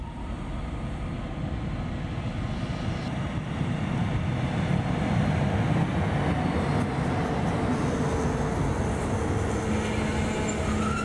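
Class 110 electric locomotive and its coaches rolling past on the rails, a steady low rumble of wheels that grows louder about three and a half seconds in as the train draws level and stays loud as the coaches pass.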